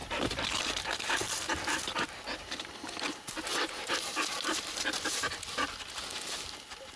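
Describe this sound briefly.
Laika dog panting in quick, short breaths.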